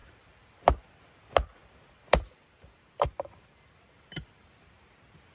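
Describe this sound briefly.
Wood being chopped.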